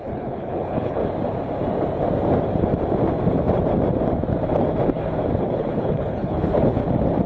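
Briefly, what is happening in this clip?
Onboard riding noise of a Kawasaki Versys motorcycle at road speed: wind rush over the camera microphone with the engine and tyre noise underneath.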